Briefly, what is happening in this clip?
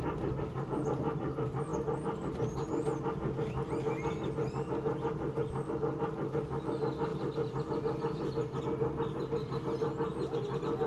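Zoo miniature train running steadily, with a continuous engine hum.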